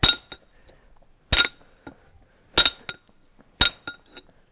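Hammer striking a hand-forged steel pitching chisel held against the edge of a stone block: four sharp blows about a second apart, each with a short metallic ring. The chisel is breaking away the stone's sawn edge to remove the saw marks.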